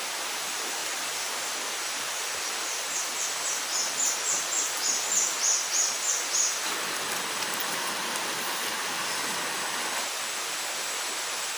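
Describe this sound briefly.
Steady outdoor rushing noise.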